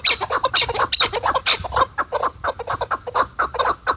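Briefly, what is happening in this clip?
Chukar partridge calling: a long, rapid series of clucking 'chuk' notes.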